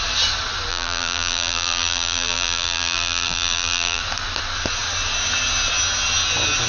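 Steady low mechanical hum in the background, with a sharp metallic click about four and a half seconds in and a few fainter clicks, as the metal tilt mechanism of a broken swivel office chair is handled.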